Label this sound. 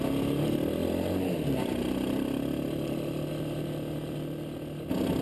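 ATV engine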